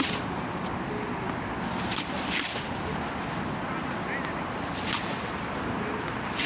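Tennis balls hit by a racket and bouncing on a hard court: five sharp pops, two of them close together about two seconds in.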